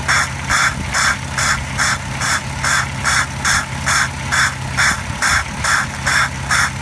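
Trigger spray bottle squirting streams of water into the open throttle body of an idling car engine, about two and a half quick sprays a second. Each spray is a short hiss as the water is sucked past the throttle plate into the intake, to steam-clean carbon from the combustion chambers. The engine idles steadily underneath.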